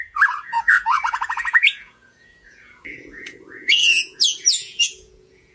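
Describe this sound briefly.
White-rumped shama singing.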